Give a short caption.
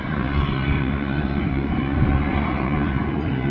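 Steady aircraft engine noise: a low rumble with a faint high whine.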